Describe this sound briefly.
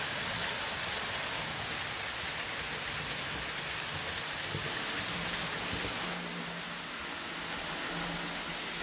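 O-scale three-rail toy trains running on a layout: a steady whirring rumble of motors and metal wheels on track, with a low hum.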